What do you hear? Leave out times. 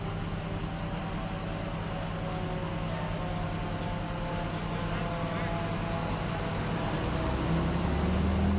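Fire engine's diesel approaching and growing steadily louder.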